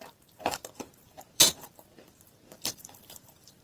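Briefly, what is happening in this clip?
Close-miked crunching and chewing of crisp food: irregular clusters of sharp cracks from bites and chews, with quieter gaps between them.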